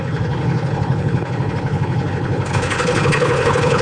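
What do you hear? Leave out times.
A few sharp handling knocks.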